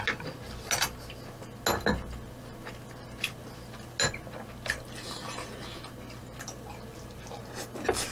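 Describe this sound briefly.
A person eating: chewing, with utensils clicking and clinking against dishes in scattered sharp strokes.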